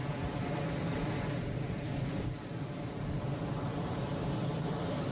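Steady low drone of a fjord cruise boat's engines under the rushing of its wake, with wind buffeting the microphone.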